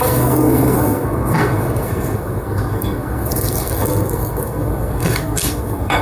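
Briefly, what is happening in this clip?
Metal ice cream scoop clinking against a glass mixing bowl, about five short sharp clicks spread out.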